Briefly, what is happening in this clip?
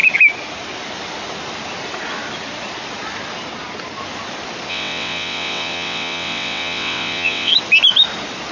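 Red-whiskered bulbul singing.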